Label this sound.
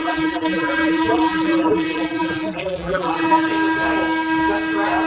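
train whistle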